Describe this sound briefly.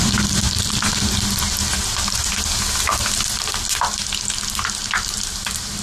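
Chakli spirals of rice-and-lentil bhajani dough deep-frying in hot oil on a low flame: a steady sizzle full of small crackling pops.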